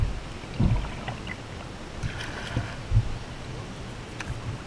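Kayak paddling on a creek: quiet paddle splashes and water dripping, with a few soft low thumps.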